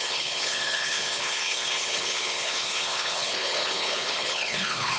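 Electric miter saw running at full speed, its blade cutting a thin slice off the end of a wooden block. Near the end the motor is switched off and its whine falls in pitch as the blade spins down.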